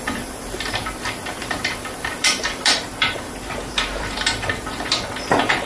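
Light, irregular clicks and ticks of a nut being screwed by hand onto a threaded stud through the chandelier's glass panel, with two sharper clicks about two and a half seconds in.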